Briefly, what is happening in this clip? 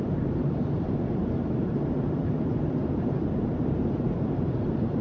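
Steady low roar of a Boeing 737-700's CFM56-7B jet engines and airflow heard inside the passenger cabin, with a faint constant hum under it.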